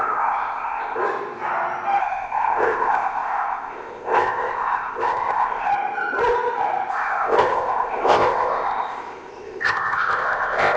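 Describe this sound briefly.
Several dogs barking and yipping over one another, almost without pause, with some whining among the barks.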